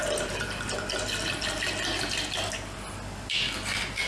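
Campari poured from a glass bottle into a stainless steel cocktail shaker: a steady trickle of liquid with a faint gurgle, stopping near the end.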